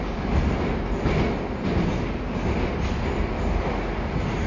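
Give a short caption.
Interior noise of a moving 81-740 "Rusich" articulated metro train: a steady rumble of wheels on the rails and running gear, with scattered short clicks.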